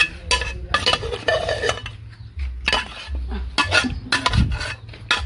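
Boiled blue crabs being tipped from a metal cooking pot into a steel basin: irregular clinks and clatter of crab shells and the pot's rim against the metal.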